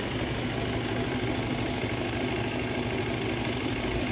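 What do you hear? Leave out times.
An engine idling steadily, an even continuous hum that holds the same speed throughout.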